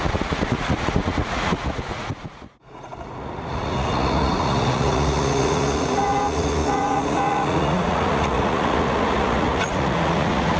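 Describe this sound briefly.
Wind rushing over a car-mounted camera at speed.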